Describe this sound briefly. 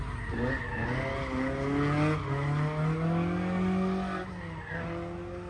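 Car driven hard on a gymkhana course: its engine revs up and drops back again and again as it is worked through the course, with tyres squealing and skidding.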